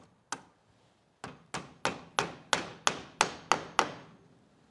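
Hammer driving a nail up through a rubber garage door bottom seal into the bottom edge of a wooden garage door. Two light taps come first, then after a short pause a run of about nine steady blows, about three a second, each louder than the one before.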